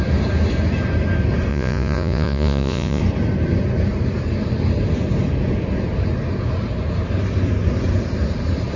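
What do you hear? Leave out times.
Freight train cars (tank cars, covered hoppers and well cars) rolling past, a steady rumble of steel wheels on rail.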